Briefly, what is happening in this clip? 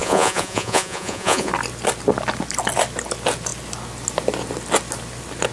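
Close-miked chewing of a mouthful of kimchi-topped tofu and rice.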